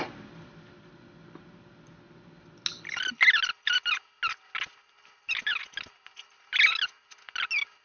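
Rose stems being pushed into wet green floral foam, making a run of short, high squeaks that starts about two and a half seconds in.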